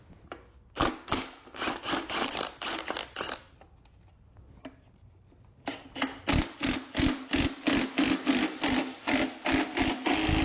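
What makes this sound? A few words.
impact wrench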